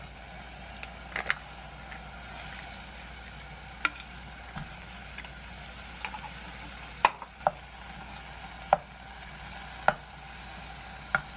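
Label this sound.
simmering stew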